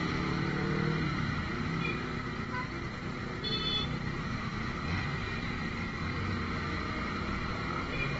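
Honda CBR150R's single-cylinder engine running at low speed in slow city traffic, the revs dropping about a second in as the bike slows. A brief high-pitched beep sounds about halfway through.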